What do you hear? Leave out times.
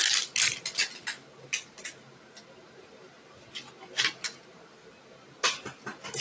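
A cardboard trading-card hanger box being torn open.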